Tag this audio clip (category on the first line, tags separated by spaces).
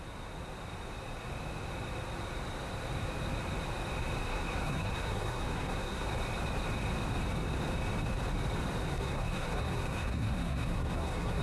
Soundscapes > Nature
field-recording nature night soundscape TascamDR01